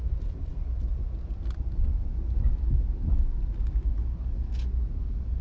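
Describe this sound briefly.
Steady low rumble of an Amtrak passenger train running, heard from inside the coach car.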